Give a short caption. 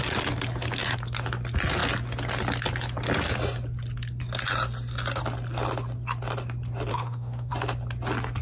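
Crunching and chewing of Takis rolled tortilla chips, two people biting into them.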